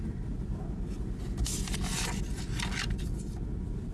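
Steady low rumble of room noise, with a few brief scuffs or rustles about two seconds in and again near three seconds.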